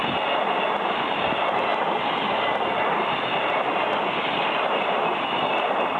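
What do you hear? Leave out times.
Freight train of container wagons passing close by, a steady loud rush of wheel-on-rail noise.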